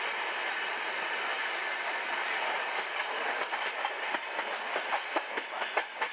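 Passenger train running at speed, heard from inside the carriage as a steady rushing rumble of wheels on rail. About halfway through, a rapid run of clacks and knocks from the wheels sets in.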